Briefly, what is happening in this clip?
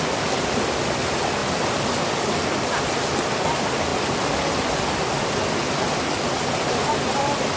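River whitewater pouring over a rock ledge and through rapids: a steady, unbroken rushing of water.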